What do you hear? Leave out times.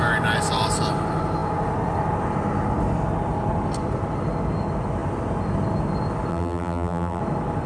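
Steady in-cabin drone of a lifted 1996 Toyota Land Cruiser cruising at highway speed.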